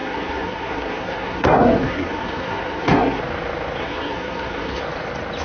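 Two sharp slams about a second and a half apart, the first louder, over a steady vehicle engine hum.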